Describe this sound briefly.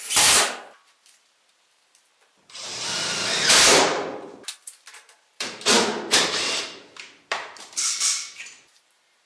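Cordless drill driving self-tapping screws into the sheet metal of an air handler and its return plenum box, in several short whirring runs, with clicks and taps of tools and metal clips being handled in between. The recording is fast-forwarded, so every sound is sped up.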